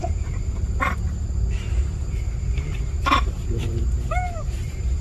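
Pig-tailed macaques giving short, sharp calls, the loudest about three seconds in. It is followed by a single brief rising-and-falling squeak, with a steady high whine underneath.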